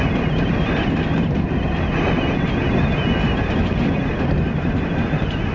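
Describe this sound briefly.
Tobu Isesaki Line electric train running along the track, heard from the front car: a steady rumble of wheels on rails with a faint high whine over it and a few light clicks.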